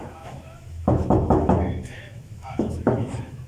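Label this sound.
voices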